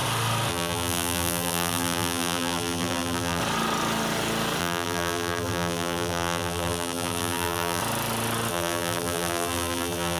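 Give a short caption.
Kawasaki FC420V single-cylinder engine of a Scag 36-inch walk-behind mower running steadily while the mower cuts grass.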